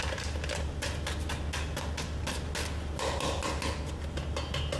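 A small plastic sachet of baker's yeast crackling and clicking in the fingers as it is torn open and emptied over a bowl of flour: quick, sharp, irregular clicks, several a second.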